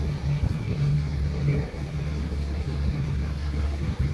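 Motorboat engine running with a steady low hum, with water rushing and splashing along the hull as the boat moves.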